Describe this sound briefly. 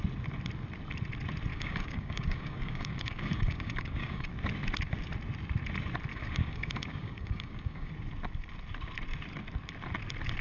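Mountain bike rolling over a rocky gravel trail: a steady low rumble from the tyres on the stones.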